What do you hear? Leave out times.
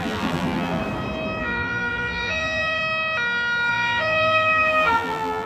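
Fire engines' sirens on an emergency run: rising-and-falling wail sirens, more than one at once.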